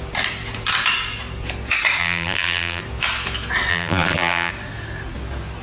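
Kitchen scissors cutting through the shell of a cooked king crab leg: a series of sharp snaps and cracks, ending in a longer crunch a little past four seconds in.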